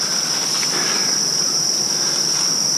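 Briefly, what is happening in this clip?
Steady, high-pitched chorus of insects in a summer meadow, one unbroken buzzing trill, with a few faint ticks.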